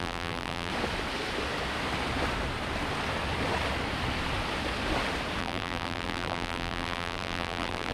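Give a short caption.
Steady rush of moving water, with wind buffeting the microphone as a low, uneven rumble.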